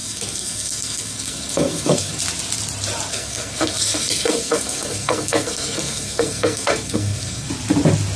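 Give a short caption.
Butter melting and sizzling in a nonstick frying pan.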